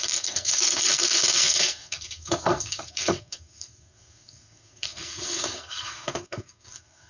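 Packaging crinkling and tearing as a boxed set is unwrapped, then two sharp knocks about two seconds in, a brief quiet, and softer rustling with light clicks.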